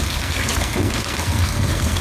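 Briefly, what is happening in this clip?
Heavy hail mixed with rain.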